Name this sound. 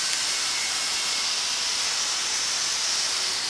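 industrial machine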